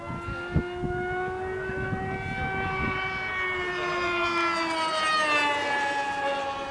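Radio-controlled model airplane making a fast pass. Its motor and propeller drone at a steady pitch that swells to its loudest about five seconds in, then drops in pitch as the plane goes by. A sharp click sounds just under half a second in.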